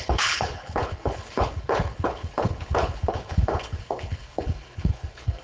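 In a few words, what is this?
footsteps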